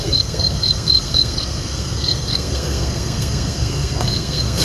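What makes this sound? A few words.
insect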